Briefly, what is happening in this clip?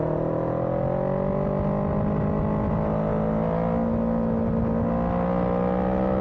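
Motorcycle engine under way with wind rushing over the microphone.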